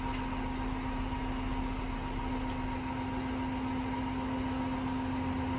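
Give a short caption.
Truck-mounted crane's engine and hydraulic pump running with a steady whine.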